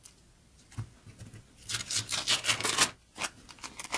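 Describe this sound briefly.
Scattered light knocks and clicks of a steel C-clamp and a steel workpiece being handled on a wooden bench.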